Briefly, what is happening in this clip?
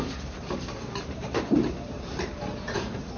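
Wire balloon whisk stirring a dry flour mix in a glass bowl.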